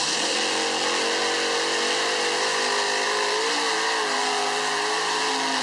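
Pulling tractor's twin turbocharged V12 diesel engines, taken from a T55 tank, running hard under full load during a pull. A loud, steady engine note whose pitch wavers slightly.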